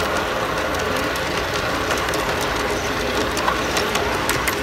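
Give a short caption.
G-scale model freight train rolling along outdoor track: the wheels click irregularly over the rail joints, over a faint steady hum.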